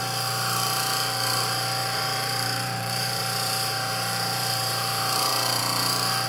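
Bench grinder wheel grinding a facet onto a rod of O1 tool steel under light hand pressure: a steady hiss of steel on the wheel over the grinder motor's hum. The grinding stops near the end while the motor keeps running.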